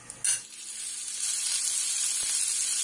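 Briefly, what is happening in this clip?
Marinated mutton pieces going into hot oil in a non-stick pan.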